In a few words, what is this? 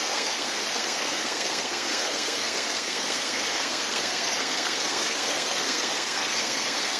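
rain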